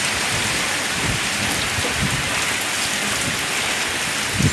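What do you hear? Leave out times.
Heavy rain hissing steadily in strong hurricane wind from Hurricane Beryl, with a few brief low gusts rumbling on the microphone.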